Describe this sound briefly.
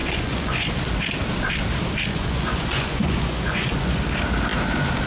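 Small scissors snipping through the yarn bars of a steek in stranded Fair Isle knitting.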